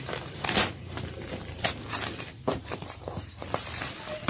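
Thin plastic shrink-wrap being torn and peeled by hand off a cardboard box, crinkling with a few sharp rips.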